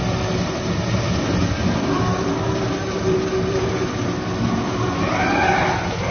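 Steady faint hiss of a gas stove burner under an aluminium uruli, the wash water left in the pan heating off.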